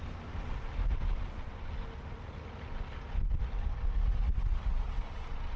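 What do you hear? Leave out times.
Peterbilt semi truck's diesel engine pulling a tanker trailer: a low steady run at crawling speed.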